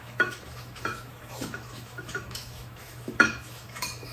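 Spoons scraping and clinking against ceramic rice bowls while stirring and scooping rice, in a handful of separate short clinks, the loudest about three seconds in.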